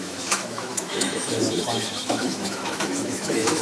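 Indistinct low voices of people talking in a room, with a few sharp clicks in the first second.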